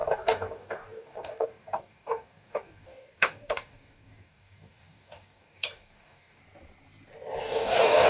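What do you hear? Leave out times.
Printed card stock being handled and trimmed on a lever-arm guillotine paper cutter: scattered clicks and taps as sheets are squared against the fence.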